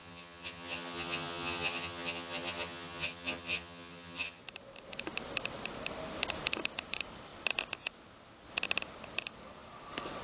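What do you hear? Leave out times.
A grey squirrel gnawing at food in a tree, making irregular sharp clicks and crackles, some single and some in quick runs.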